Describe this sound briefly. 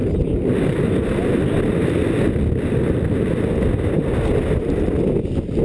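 Strong wind buffeting the microphone of a helmet-mounted GoPro HD camera: a loud, steady low rumble.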